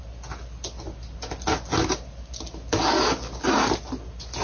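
A small sharp cutter blade slitting and scraping the packing tape along a cardboard box seam, in short scratchy strokes with a few light clicks. The longest stroke comes about three seconds in.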